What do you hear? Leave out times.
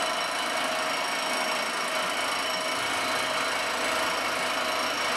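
Circa-1948 Gorton 8-1/2D vertical milling machine cutting an aluminum casting under table feed: a steady cutting hiss with several steady high whining tones, unbroken throughout.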